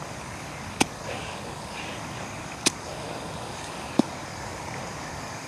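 Sharp clicks of a golf club striking balls on short pitch shots, three in all, a second or two apart, over a steady background hiss.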